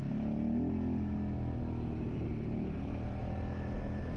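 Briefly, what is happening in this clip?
An off-road vehicle's engine running steadily while riding.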